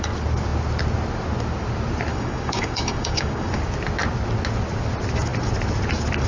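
Scattered small metallic clicks and taps as gloved hands handle and work loose the steel hydraulic line fittings on an excavator's hydraulic tank, with a quick cluster of sharper clicks about two and a half seconds in, over a steady low hum.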